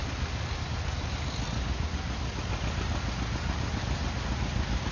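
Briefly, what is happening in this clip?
Vintage farm tractors, among them a Ford N-series, an Oliver and two-cylinder John Deeres, passing one after another with their engines running steadily.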